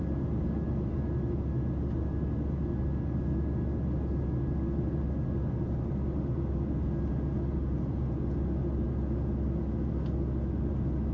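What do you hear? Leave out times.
Cabin noise of a Boeing 737-800 in flight, heard from a window seat beside the CFM56-7B engine: a steady low rumble of engine and rushing air, with a faint steady high whine above it.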